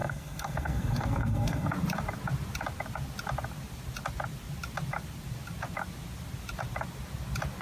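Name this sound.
steering wheel buttons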